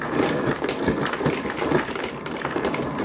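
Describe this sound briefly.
LG LHSXS2706S side-by-side refrigerator's door ice dispenser running on crushed ice: the crusher grinding and ice chips clattering into a plastic measuring bowl in a dense, continuous rattle.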